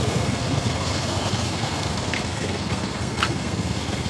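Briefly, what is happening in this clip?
Steady outdoor background noise, a low rumble with a faint steady high tone and a few faint clicks scattered through it.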